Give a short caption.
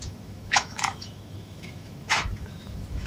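Mostly quiet, with soft low thumps of a handheld phone being moved and a scattering of short, sharp clicks at irregular intervals.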